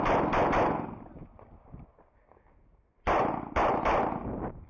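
Semi-automatic pistol firing in rapid strings: about four quick shots in the first second, then two more shots about half a second apart near 3.3 s.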